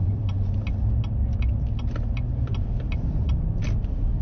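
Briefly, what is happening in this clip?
Car cabin noise while driving on snowy roads.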